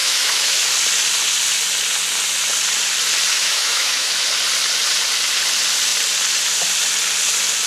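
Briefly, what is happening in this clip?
Battered soft-shell crabs deep-frying in hot oil: a steady, dense sizzle and crackle of bubbling oil.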